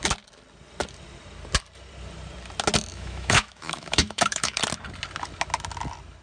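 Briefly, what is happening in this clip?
A car tyre rolling slowly over toothpaste tubes and plastic sauce sachets, crushing and bursting them.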